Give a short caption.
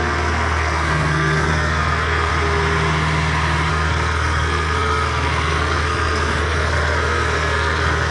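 Kubota DC-70 combine harvester's diesel engine running steadily, with a continuous whir of machinery as the tracked machine drives along.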